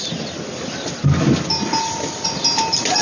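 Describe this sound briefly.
Goats in a stable.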